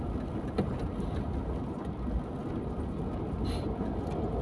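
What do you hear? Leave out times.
Steady low rumble of a car driving along a road, its engine and tyre noise, with a couple of faint ticks.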